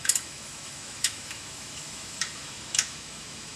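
A 1/2-inch wrench clicking and clinking on the steel hold-down bolts of a gutter machine's mounting block as they are tightened: sharp, irregular ticks, some in quick pairs, with a faint steady low hum underneath.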